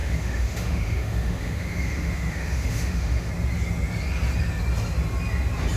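Chain-driven base conveyor running steadily under a line of empty steel drums on a spray-painting line: a continuous mechanical rumble with a faint high whine and a few light clicks.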